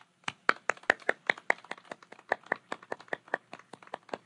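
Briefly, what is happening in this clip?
Scattered applause from a small group of people.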